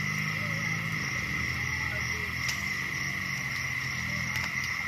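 Crickets trilling steadily at night in one continuous high tone, over a low steady hum.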